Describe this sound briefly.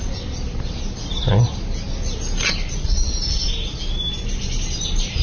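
Small birds chirping and twittering.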